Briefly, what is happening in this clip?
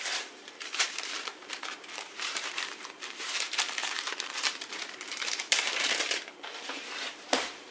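Small plastic zip bag of square diamond-painting drills crinkling and rustling as it is handled and the drills are poured into a plastic sorting tray.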